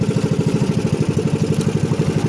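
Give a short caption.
Motorized outrigger boat's engine running steadily at a constant speed.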